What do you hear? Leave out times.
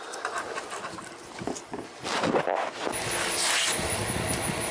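Aerosol carburetor cleaner sprayed in short bursts.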